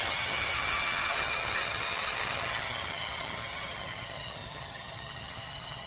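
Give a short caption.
Electric motor and gearing of a Playmobil G-scale toy train running along garden track: a steady high whine that grows fainter as the train moves away.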